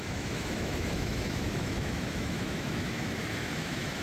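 Steady wash of sea surf on a sandy beach, with wind rumbling on the microphone.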